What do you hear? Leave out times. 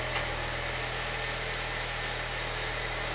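Exhaust of an Audi B7 A4 2.0T turbocharged four-cylinder, stock exhaust with an 034 high-flow catalytic converter and a Stage 2 APR tune.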